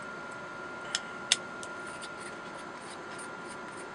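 Two sharp little metal clicks about a second in, then a few faint ticks, as the metal parts of a PCP air rifle's gauge assembly are handled and twisted apart by hand, over a steady faint hum.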